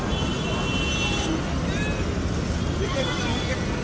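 Steady low rumble of a moving vehicle or road traffic, with faint voices mixed in and a brief high steady tone lasting about a second near the start.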